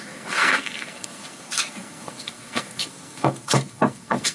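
Knocking on a house's front door: about five quick, sharp knocks about three and a half seconds in.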